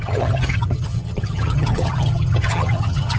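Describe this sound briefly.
Water trickling and splashing in a shallow tide pool, with small scattered knocks and a steady low hum underneath.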